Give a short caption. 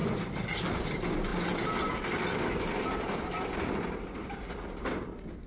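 Slatted steel loading-ramp plates clattering and banging under a car's tyres as it is driven up into a car-carrier rail wagon.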